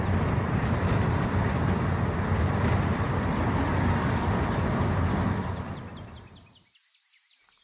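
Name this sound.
rushing noise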